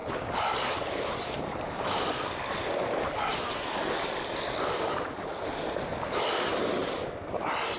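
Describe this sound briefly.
Wind buffeting the microphone in uneven gusts, over small waves washing up and draining back on a gravel beach.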